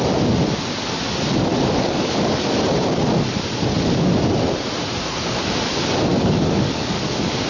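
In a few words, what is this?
wind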